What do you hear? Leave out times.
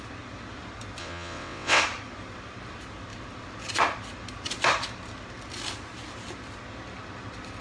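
Chef's knife cutting an onion on a plastic cutting board: separate, irregular knocks of the blade hitting the board.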